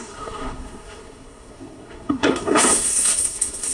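A spatula knocking and scraping against a dosa pan (tawa), with a few sharp knocks about two and a half seconds in, then scraping and clinking. It is heard as the finished dosa is worked off the pan; the start is faint.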